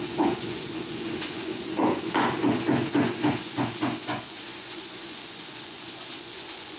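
Short, sharp animal calls: two single ones, then a quick run of about nine that fades out halfway through, over a steady low hum.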